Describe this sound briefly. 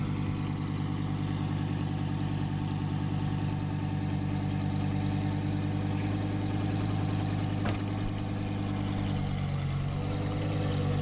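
Lamborghini supercar engine idling with a steady low drone.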